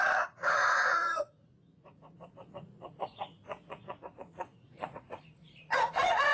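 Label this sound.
rooster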